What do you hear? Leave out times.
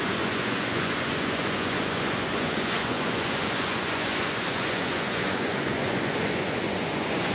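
Ocean surf breaking, a steady, even wash of noise with no single wave crash standing out.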